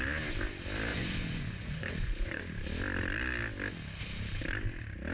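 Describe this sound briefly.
Dirt bike engine at race pace from a helmet-mounted camera, its revs rising and falling over and over through gear changes, with short throttle cuts for corners and jumps.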